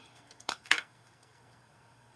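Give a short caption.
Clicks and taps of small craft tools being handled and set down on a tabletop.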